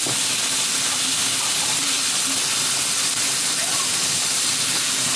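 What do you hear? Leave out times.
Flour-coated tilapia pieces frying in hot vegetable oil in a pan: a steady sizzle that holds at one level throughout.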